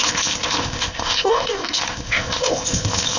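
Dogs' claws clicking and tapping on wooden deck boards as excited dogs move about for treats, with a brief pitched vocal sound near the middle.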